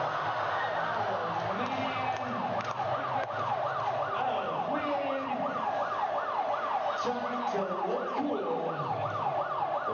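Police car siren in its rapid yelp, its pitch sweeping up and down about three to four times a second without a break.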